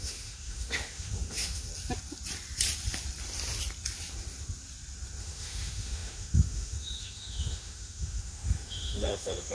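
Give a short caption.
Short snatches of low voices now and then, over a steady low rumble on the microphone and scattered faint clicks.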